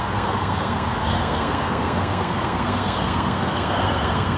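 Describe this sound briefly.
Steady outdoor background noise with a low hum, and a few faint, short, high chirps scattered through it.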